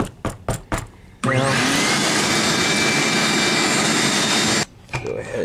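A quick run of about seven light, sharp taps. Then a loud, steady rushing noise with a faint whine in it starts abruptly, runs for a little over three seconds and cuts off suddenly.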